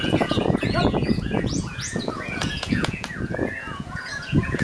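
White-rumped shama in a cage giving short whistled notes and quick rising slurs, with wing flutters and sharp clicks as it hops about on its perch, over a dense, busy background noise.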